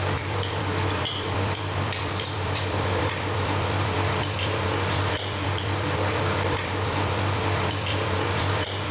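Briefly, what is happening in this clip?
Metal spoons and forks clinking and scraping against a ceramic bowl of noodle soup during eating: many short, light clicks over a steady low hum and hiss.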